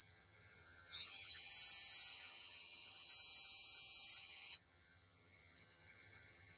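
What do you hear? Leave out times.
Cicada singing.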